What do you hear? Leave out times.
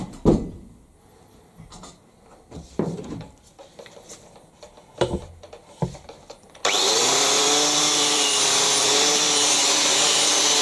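A few knocks and clicks of a metal part being handled.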